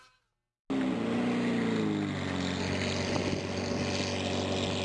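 Lamborghini Murciélago LP640's V12 running through an Fi Valvetronic catless exhaust. It cuts in suddenly about a second in, the revs ease down over the next second or so, and it then settles to a steady idle. The tail of a short logo sound fades out at the very start.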